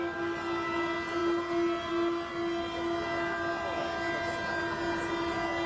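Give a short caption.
Several ship horns blowing together in a long, steady launch salute. A low horn is the loudest and is held throughout, with higher-pitched horns sounding over it.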